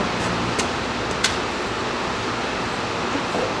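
Steady background hiss, with two faint, brief clicks about a second and one and a half seconds in.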